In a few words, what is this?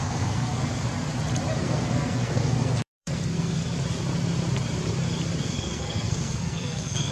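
traffic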